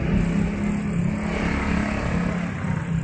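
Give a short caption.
A motor vehicle's engine running near the street with a steady low hum over general street noise.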